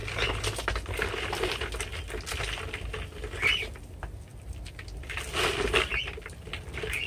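Potting soil and roots rustling and crumbling as gloved hands work a pothos root ball free of its plastic pot, with scattered small scratches and crackles.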